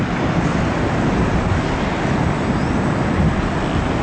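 Airbus A330-900neo airliner's Rolls-Royce Trent 7000 jet engines making a steady low rumble as the plane touches down and rolls along the runway.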